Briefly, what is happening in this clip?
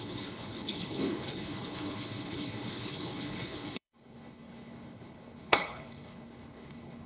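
Beef lung pieces deep-frying in hot oil in a wok, a steady sizzle with occasional small clicks as tongs turn them.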